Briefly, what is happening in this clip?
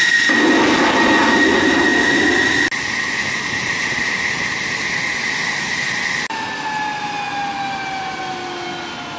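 F-16 Fighting Falcon's jet engine running at ground idle with a steady high whine and bouts of low rumble as the fighter taxis.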